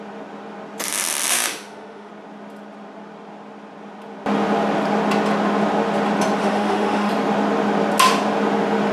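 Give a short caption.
Welder tack-welding thin sheet steel.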